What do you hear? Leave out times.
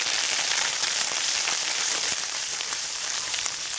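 Sliced chicken liver sizzling in hot oil in a wok.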